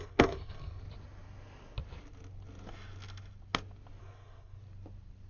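Handling noise from a handheld camera being moved about: a couple of sharp knocks about a third and two-thirds of half a second in, another about three and a half seconds in, and rustling in between. A faint steady low hum lies underneath.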